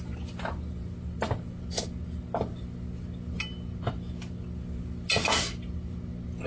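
Scattered light clicks and clinks of small metal reel parts and tools being handled on a workbench, with one louder knock about five seconds in.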